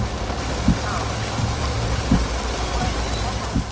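Heavy rain beating on a moving vehicle's windshield and roof over the steady hum of the engine and road, heard from inside the cab. A windshield wiper thumps at the end of its sweep about every one and a half seconds.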